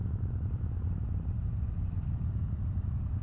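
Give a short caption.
Harley-Davidson V-twin motorcycle engine running steadily under way, heard from on the bike. Its pitch shifts a couple of times as the throttle or gear changes.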